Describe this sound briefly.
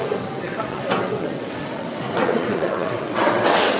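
Voices in a busy gym, with several sharp metal clinks of a cable machine's weight stack during cable kickbacks.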